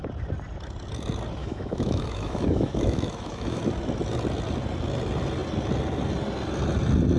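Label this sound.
tractor engine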